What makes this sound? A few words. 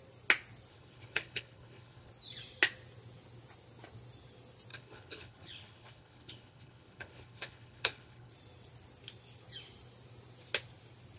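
insects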